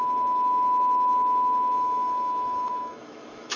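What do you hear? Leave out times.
A steady 1 kHz test tone plays from the Admiral 20B1 television's speaker. It is the FM-modulated test signal recovered by the set's ratio detector after sound IF alignment.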